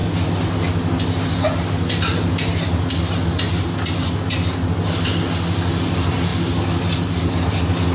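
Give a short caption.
Onion-ginger-garlic masala paste sizzling in oil in a metal kadhai while a wooden spatula stirs it, with irregular scrapes and taps against the pan. The masala is being fried down until the oil separates. A steady low hum runs underneath.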